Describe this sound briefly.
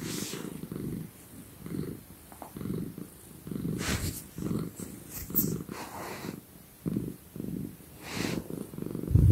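Persian cat purring faintly, a low rumble that comes in repeating pulses.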